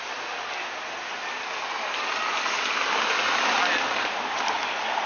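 Street traffic noise from cars on a cobbled city street: a steady hiss of passing vehicles that swells to its loudest about three and a half seconds in, then eases off.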